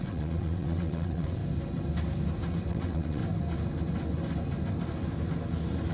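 Steady rumble of a cable-car gondola running into its station, heard from inside the cabin.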